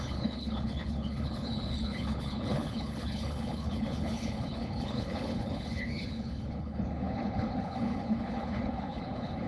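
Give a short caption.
Shantui crawler bulldozer working: its diesel engine runs steadily under load while the steel tracks squeal.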